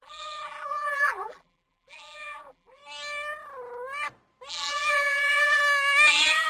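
Cat meowing four times, drawn-out calls, the last one the longest and loudest and sliding down in pitch as it ends.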